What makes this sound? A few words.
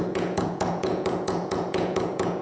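hammer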